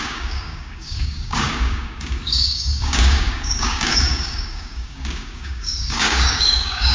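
A squash rally: the ball is struck by racquets and smacks off the court walls every second or two, each hit ringing in the hall. Between hits come short high squeaks, typical of court shoes on a wooden floor.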